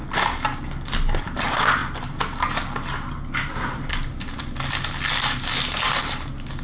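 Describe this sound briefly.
Trading-card packs being torn open and their foil and plastic wrappers crinkled, with cards handled.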